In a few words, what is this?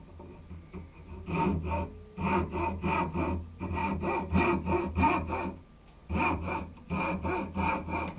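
hand saw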